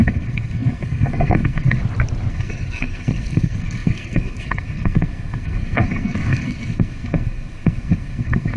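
River water sloshing and splashing around a landing net and the wading angler's legs, with irregular short knocks and clicks throughout, the sharpest about five and a half seconds in.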